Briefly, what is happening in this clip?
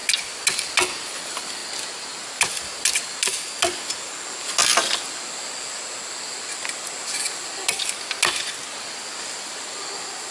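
Machete blows on bamboo.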